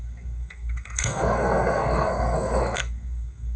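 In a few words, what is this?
torch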